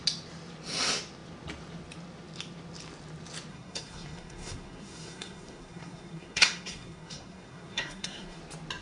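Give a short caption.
Close-up eating sounds: chewing and smacking, with a metal fork clinking and scraping on a plate in short clicks.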